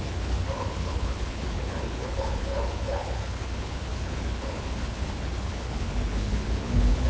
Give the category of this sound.
Soundscapes > Urban